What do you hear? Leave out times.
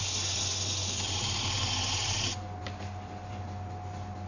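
Small single-phase electric motor, fitted with a new bearing, test-running with a steady loud hiss.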